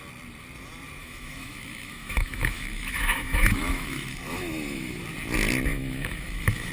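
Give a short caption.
Motocross dirt bike engines racing on a track, revving up and down in rising and falling whines as riders pass.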